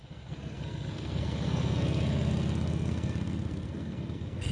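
1969 Harley-Davidson XLCH Sportster's air-cooled V-twin running as the bike is ridden along the street, fading in and growing louder over the first two seconds. The sound changes abruptly near the end.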